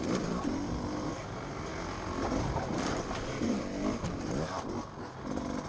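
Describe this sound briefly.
GasGas enduro motorcycle engine revving up and down repeatedly, heard close up from the bike itself, as the rider works through an obstacle section.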